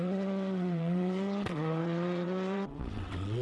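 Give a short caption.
Rally cars at full throttle through a corner, one after another. Each engine revs up and drops back at every gear change.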